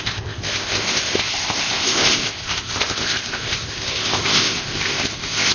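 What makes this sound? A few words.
rustling leaves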